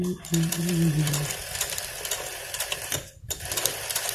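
Sewing machine stitching rapidly in hand-guided free-motion embroidery, a fast run of needle strokes. A low hum, stepping down in pitch, sounds over the first second and a half, and the machine stops briefly a little past three seconds in before running on.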